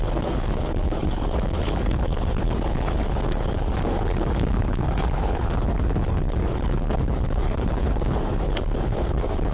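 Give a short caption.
Class 465 Networker electric multiple unit's traction motors whining, several tones slowly rising in pitch as the train gathers speed, over heavy wind rumble on the microphone.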